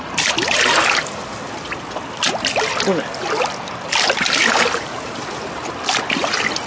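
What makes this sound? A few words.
water splashing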